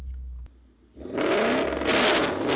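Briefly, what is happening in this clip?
2013 Ford Mustang GT's 5.0 V8 at wide-open throttle on a quarter-mile drag pass.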